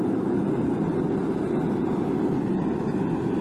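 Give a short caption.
Forge running with a steady, unbroken roar while a copper habaki is heated in front of it for soldering.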